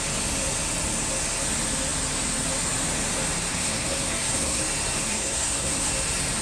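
Steady, unbroken hiss of city street and construction-site noise, with no distinct knock or event standing out.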